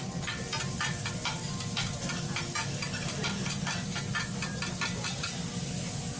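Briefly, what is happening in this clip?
Food sizzling on a hot teppanyaki iron griddle.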